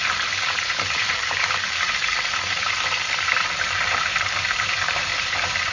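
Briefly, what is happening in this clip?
Battered salt cod (baccalà) pieces deep-frying in a pot of hot oil: a steady, dense sizzle full of fine crackles.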